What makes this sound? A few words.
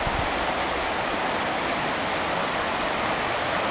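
river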